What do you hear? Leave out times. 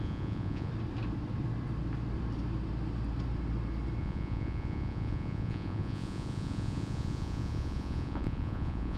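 Hankyu commuter train running slowly into a station, heard from inside the carriage: a steady low rumble of wheels on rails and running gear.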